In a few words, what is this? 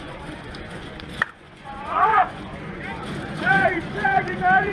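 softball bat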